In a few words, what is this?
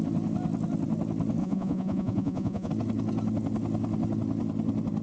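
helicopter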